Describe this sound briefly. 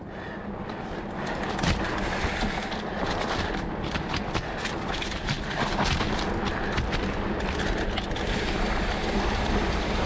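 Mountain bike descending a rough dirt trail: a steady rush of wind and tyre noise, with rattling knocks from the bike over bumps.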